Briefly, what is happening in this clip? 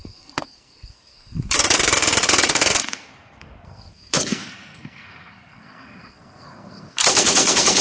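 Fully automatic gunfire from military small arms, among them an Uzi-type submachine gun and a belt-fed machine gun.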